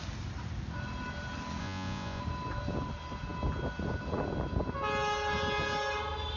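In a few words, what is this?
train horn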